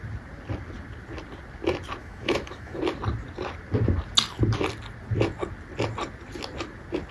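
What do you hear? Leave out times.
A person chewing a mouthful of rice with her side dishes, eaten by hand, with short sharp mouth clicks and smacks at irregular intervals.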